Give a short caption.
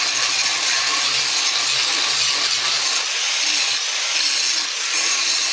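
Angle grinder grinding a steel wagon spring clamped in a vise, a steady loud grinding of disc on metal.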